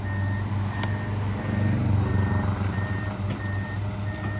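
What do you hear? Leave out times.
Komatsu PC200-8M0 excavator's diesel engine running steadily under working load.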